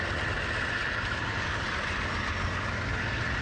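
Freight train of empty autorack cars rolling past, a steady rumble of wheels on rail with a constant higher ringing band above it.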